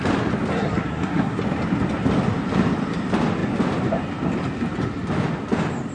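Railway passenger carriages rolling past, their wheels clicking and clattering irregularly over the rail joints. The sound fades near the end as the last carriage draws away.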